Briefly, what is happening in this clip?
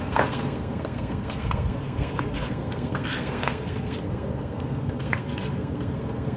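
Light rustling and scattered small clicks of sticker sheets and planner pages being handled, over a steady low hum.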